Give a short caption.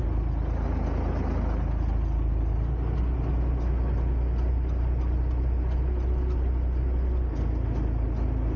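The diesel engine of an M939A2 military 6x6 truck runs steadily.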